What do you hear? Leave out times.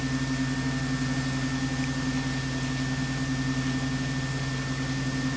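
Steady low hum in two pitches with an even hiss and a faint steady high whine, unchanging throughout.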